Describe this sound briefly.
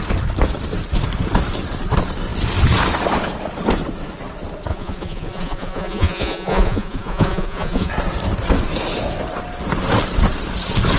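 Mountain bike descending a forest dirt singletrack at speed: tyres rolling over dirt and roots, the bike clattering and rattling over bumps, with wind rushing over the camera's microphone.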